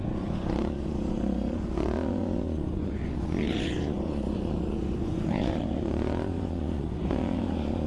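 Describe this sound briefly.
Yamaha Raptor 700R sport quad's single-cylinder engine, through an aftermarket Monster exhaust, revving hard and easing off again and again as it is ridden over sand, its pitch climbing and dropping with the throttle and gear changes.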